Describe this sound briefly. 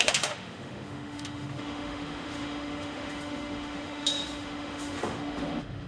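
Hands unplugging and removing monitors and their mounting brackets inside a tractor cab: scattered clicks, knocks and rattles of plastic and metal.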